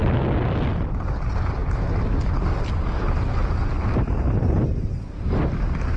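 Wind buffeting the action camera's microphone and knobby tyres rolling fast over a dirt trail as a mountain bike descends at speed, with a brief lull about five seconds in.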